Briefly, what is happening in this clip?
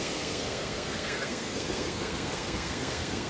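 Ocean surf breaking and washing up a sandy beach.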